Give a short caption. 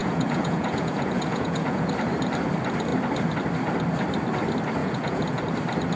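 Diesel-powered paddlewheel narrowboat under way: a steady churning from the engine and the turning paddlewheel, with a fast, even ticking from the paddles going round.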